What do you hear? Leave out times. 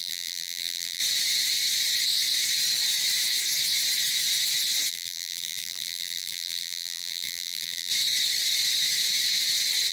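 Steady, high-pitched chorus of forest insects, unbroken and even throughout.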